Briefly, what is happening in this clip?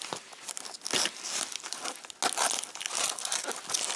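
Plastic packing tape on a cardboard box being slit with a knife and picked and peeled loose.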